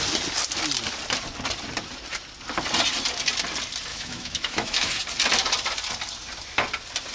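Crunching and rustling of dry leaf litter, with scattered clicks and knocks as a rusty corrugated metal sheet and woodland debris are lifted and handled.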